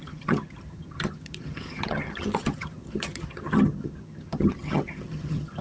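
Scattered knocks and handling noises on a small fishing boat on the water. The loudest is a thump a little past three seconds in.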